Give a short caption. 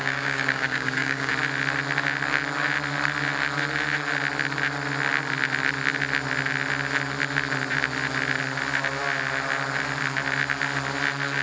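Electric motors and propellers of a multirotor drone running steadily in flight: a constant whine at an even pitch, picked up close by the drone's onboard camera.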